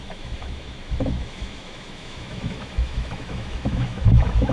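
A canoe being poled downstream through moving river water, with the steady rush of the current and rapids around it. Low thuds against the boat come in the last two seconds, the loudest a little after four seconds in.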